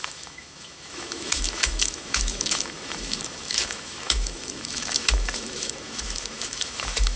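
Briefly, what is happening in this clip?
Wet soil and mud being dug with a small shovel and packed by hand: irregular scrapes, crunches and soft thuds.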